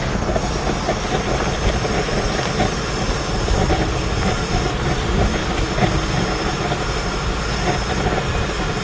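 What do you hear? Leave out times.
Forced-draft pellet cook stove burning steadily, a continuous rushing roar of its fan-blown flame under a pot of water.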